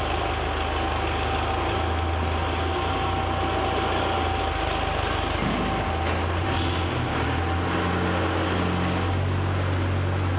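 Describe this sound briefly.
DSSH-LTI-30 double-shaft shredder, driven by twin 30 kW electric motors, running as it shreds a cardboard bale, with a tractor's diesel engine running alongside. A steady low drone.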